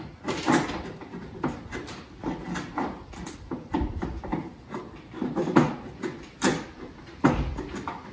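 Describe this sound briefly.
A sharpened chisel scraping old glazing putty out of a wooden window sash, in short irregular strokes with sharper clicks among them.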